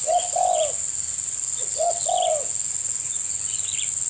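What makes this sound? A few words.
dove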